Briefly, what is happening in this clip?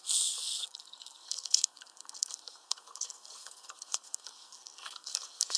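Small birds feeding at a mesh peanut feeder: irregular pecking clicks and scrabbling at the net, with short rustling bursts from wings and feet.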